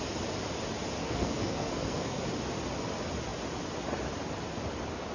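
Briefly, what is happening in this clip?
Ocean surf breaking and washing up a sandy beach.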